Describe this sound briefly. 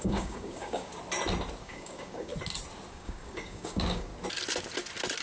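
A horse's hooves knocking and shifting on the floor of a horsebox.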